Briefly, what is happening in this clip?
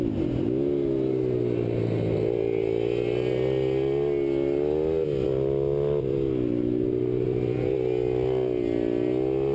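A RAV SM7 pit bike's Z160S 160cc single-cylinder four-stroke engine heard onboard at racing pace.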